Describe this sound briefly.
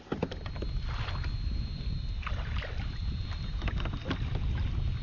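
Kayak moving on the water.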